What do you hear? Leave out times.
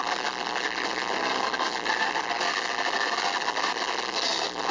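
Live church praise band with drums, keyboard and electric guitar playing with a large crowd, recorded so loudly that it comes through as a dense, steady wall of noise.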